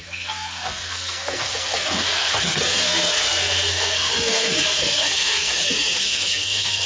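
A steady, loud hiss that builds over the first few seconds and holds through the middle, with a low hum underneath.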